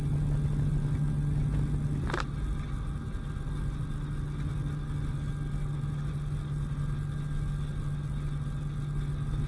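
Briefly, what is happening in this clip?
Jump plane's engine droning steadily in flight, with wind rushing past the open door, heard from inside the cabin.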